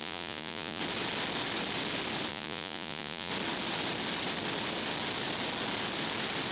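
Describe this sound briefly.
A steady, even hiss that does not change.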